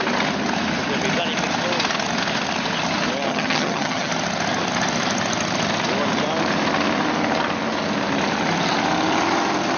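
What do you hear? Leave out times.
Several Harley-style cruiser motorcycles riding off one after another, engines running and revving as each pulls away.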